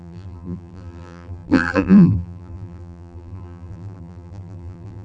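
A man clears his throat with two quick coughs about one and a half seconds in, the second sliding down in pitch. Faint computer-keyboard key clicks follow.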